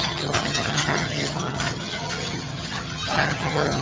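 Background voices and kitchen clatter in a diner, over a steady low hum. A metal spatula clicks and scrapes on a flat-top griddle where hash browns are frying, with the sharpest click right at the start.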